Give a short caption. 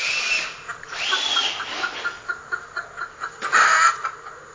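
Cordless drill boring a pilot hole into a wooden block.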